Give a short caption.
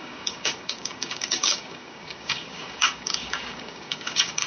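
Small plastic clicks and crackles of a clear plastic sleeve being handled and picked at by fingers on an Edding acrylic paint marker. The clicks come in scattered groups.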